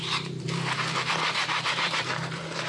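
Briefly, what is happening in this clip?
Soapy hands rubbing and squeezing a soaked bar of soap and a sponge in thick lather, making a fine, fast wet crackling.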